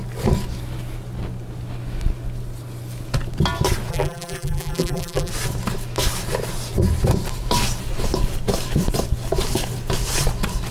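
Kitchen-counter handling noises: irregular taps, clicks and rustles of hands working with bread dough, more frequent near the end, over a steady low hum.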